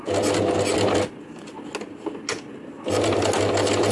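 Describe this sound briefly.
Domestic sewing machine stitching a seam through fabric.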